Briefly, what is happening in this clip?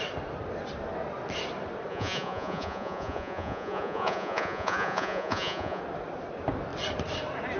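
Crowd noise in a boxing arena, voices calling out.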